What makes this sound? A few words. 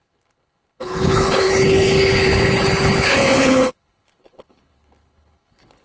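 power tool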